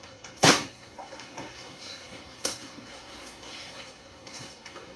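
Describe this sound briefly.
The old plastic liner of a Vendo 81 door being pried off the steel door with a hand tool.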